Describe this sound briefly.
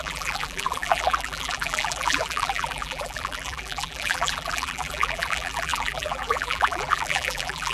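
A small stream of water trickling over mossy rocks into a shallow pool: a steady, unbroken splashing made of many small, quick drips and splashes.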